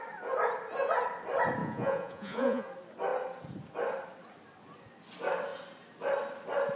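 Dogs barking over and over in short, pitched barks, roughly two a second, with a brief lull about four seconds in.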